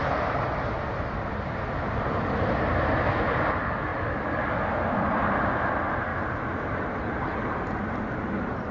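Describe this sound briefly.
Loud, steady jet engine roar of a Boeing 747 freighter rolling out along the runway after touchdown.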